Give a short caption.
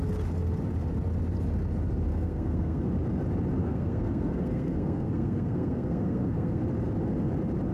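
Airbus A319 cabin noise during the landing rollout.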